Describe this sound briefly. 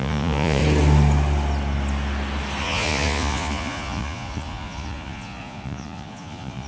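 Road traffic: several cars drive past one after another, each rising and fading as it goes by.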